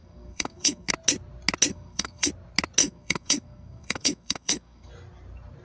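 Computer mouse clicking in a rapid run of sharp clicks, mostly in close press-and-release pairs, stopping about four and a half seconds in.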